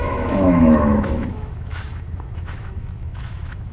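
A cow mooing once: a single long call, held steady and then falling in pitch, fading out about one and a half seconds in.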